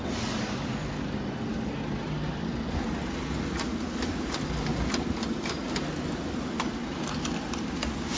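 Steady low machine hum, with a run of sharp metallic clicks from about three and a half seconds in as the coin mechanism and turn handle of a 50-cent bouncy-ball vending machine are worked.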